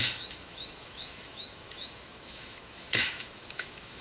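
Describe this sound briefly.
Axe chopping into a standing tree trunk with upswing strokes into the felling cut.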